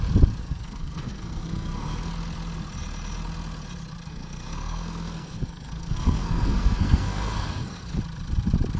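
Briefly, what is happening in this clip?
JCB backhoe loader's diesel engine running under load, swelling and easing as the machine works, with irregular low knocks throughout.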